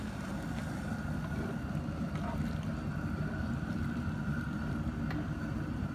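Steady low rumble of the propane burner under a large cast-iron pot of boiling jambalaya, with a faint steady higher tone over it.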